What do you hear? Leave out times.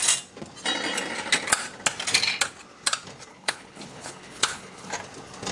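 Metal ladle and spoon clinking and scraping against a stainless steel stockpot, an aluminum canning funnel and glass canning jars as pickles are ladled into the jars.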